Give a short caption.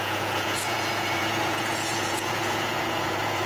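Deutsche Bundesbahn VT 08 diesel multiple unit rolling slowly past, its running gear rumbling steadily on the track.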